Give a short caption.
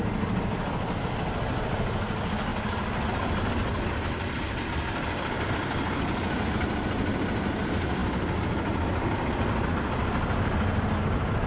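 Semi-truck diesel engine idling steadily close by.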